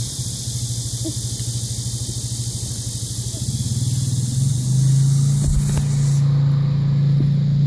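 Steady low mechanical hum, like a motor running, which grows louder about five seconds in, with a couple of low thumps about five and a half seconds in.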